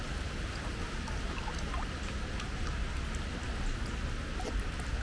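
Water splashing steadily, with many small scattered drips and splashes.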